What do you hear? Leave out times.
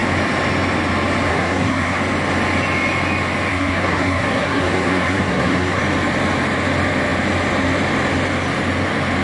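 SUZ 500 track-renewal train's engines and machinery running with a steady, loud drone: a constant low hum with a higher steady tone over it.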